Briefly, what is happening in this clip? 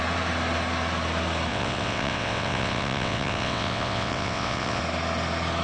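Mahindra 575 tractor's four-cylinder diesel engine running steadily.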